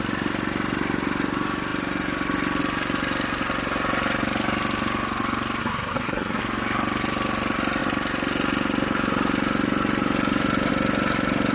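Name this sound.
snowblower engine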